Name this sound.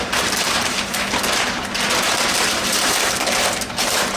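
paper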